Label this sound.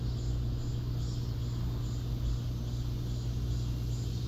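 room tone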